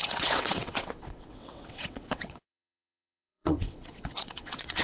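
Foil wrapper of a Topps Chrome card pack crinkling and tearing open, with a sharp crunch about half a second in, then cards being handled. The sound drops out completely for about a second midway.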